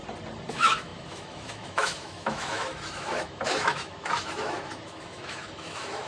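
A small hand spreader scraped over epoxy-wet fiberglass cloth in about five short strokes, the loudest about half a second in.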